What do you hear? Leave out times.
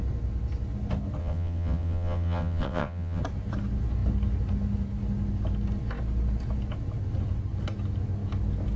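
Scattered plastic clicks and knocks as a blower motor and its squirrel-cage fan wheel are handled and fitted into a window air conditioner's housing.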